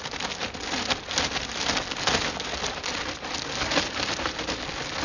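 Plastic zipper bags holding powdery fake snow crinkling and rustling as they are sealed and squeezed, a dense, uneven crackle.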